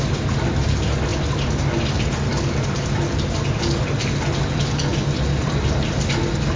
Broads Rd, Lusaka, Zambia - Lusaka rains...
soundscapes of the rainy season in Lusaka...